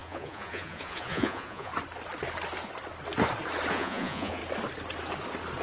Patmos, Liginou, Griechenland - Meeresstrand, Felsen 01
Patmos, Greece, 31 May